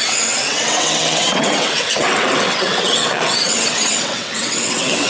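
Radio-controlled monster trucks racing, their electric motors whining and rising and falling in pitch, with a few knocks about one and a half seconds in.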